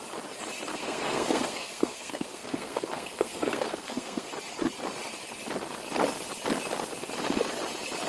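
Express passenger train running at speed, heard from the open side of a coach: a steady rush of wind and track noise with irregular knocks and clatter from the wheels on the rails.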